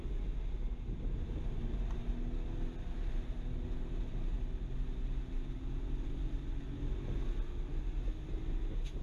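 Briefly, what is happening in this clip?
BMW 335i's N54 twin-turbo inline-six heard from inside the cabin under hard track driving.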